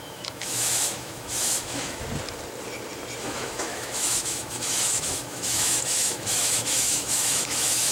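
Cloth rag rubbed in repeated strokes over a wet-stained wooden desktop, each stroke a short swish. The strokes come faster in the second half, about one and a half a second.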